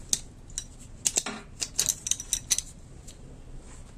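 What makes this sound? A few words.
steel cable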